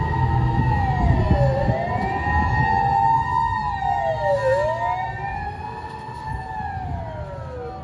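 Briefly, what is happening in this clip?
Emergency vehicle siren wailing.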